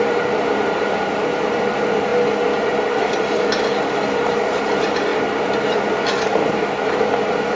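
Steady electric machine hum with a fixed whine, like a fan running, with a few light clicks of small metal parts being handled on a steel table.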